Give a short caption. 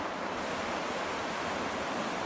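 A steady soft hiss.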